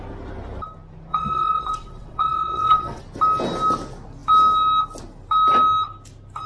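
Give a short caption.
A concrete mixer truck runs steadily while wet concrete slides down its metal chute, with scraping and knocking throughout.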